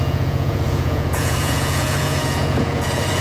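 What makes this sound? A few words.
locomotive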